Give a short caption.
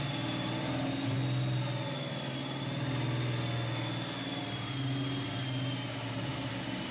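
Makita 18V cordless drill driving a hole saw through the rim of a bath to cut a tap hole: a few short trigger bursts.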